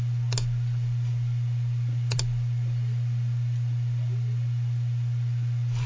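A steady low-pitched electrical hum, with two short clicks, one under half a second in and one about two seconds in.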